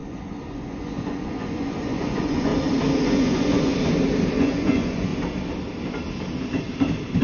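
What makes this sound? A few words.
train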